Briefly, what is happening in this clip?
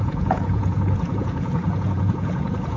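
Inboard engine of a 1996 Volvo Penta SX Cobra sterndrive boat running steadily in neutral, its exhaust bubbling out through the drive into the water. The exhaust sound is taken for a leaking exhaust bellows.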